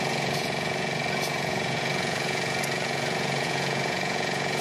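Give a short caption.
Diesel engine of a portable drum concrete mixer running steadily.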